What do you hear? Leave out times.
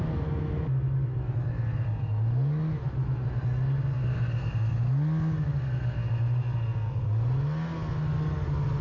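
Snowmobile engine running hard through deep powder. Its pitch climbs and falls back again and again as the throttle is blipped.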